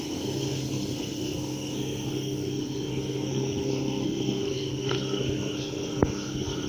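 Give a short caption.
Outdoor ambience: many short chirps from small birds over a steady low hum, broken by a few sharp clicks.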